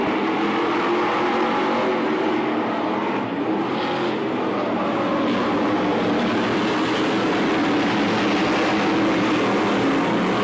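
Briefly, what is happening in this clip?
A field of Stadium Super Trucks' V8 engines running hard together, several engine notes overlapping and rising as the pack accelerates, loud and steady throughout.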